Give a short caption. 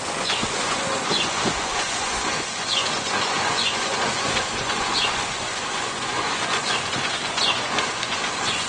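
Thousands of matches burning inside a sphere built of matches: a steady fizzing hiss with scattered short high-pitched ticks, while smoke pours out.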